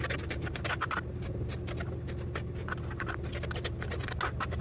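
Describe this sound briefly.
Kitchen knife dicing small cucumbers on a plastic cutting board: faint, quick, uneven taps of the blade going through the cucumber onto the board, in runs separated by short pauses.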